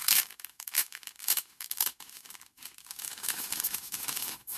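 Thin clear plastic packaging torn open and crinkled by hand: a run of irregular sharp crackles.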